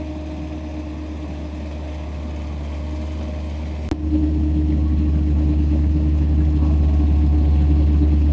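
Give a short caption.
Caterpillar 307C excavator's diesel engine running steadily as the machine digs, a constant low rumble.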